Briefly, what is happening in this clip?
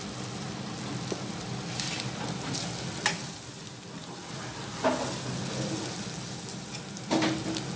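Onion, green chilli and spice masala frying in a kadai on a gas stove, with a steady sizzle. A few sharp clicks sound over it at irregular intervals.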